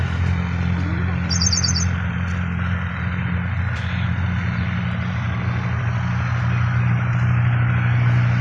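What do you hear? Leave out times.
Outdoor ambience: a steady low motor or engine hum.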